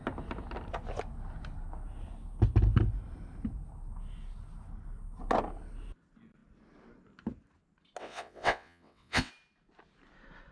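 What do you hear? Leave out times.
Irregular sharp metallic clicks and clacks of an AR-15 rifle being handled on a wooden bench, its magazine and action being worked.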